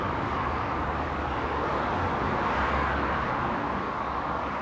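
Road traffic noise: a passing vehicle's sound swells to a peak about three seconds in, then fades.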